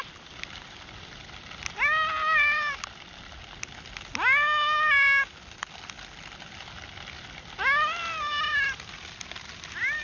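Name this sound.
cat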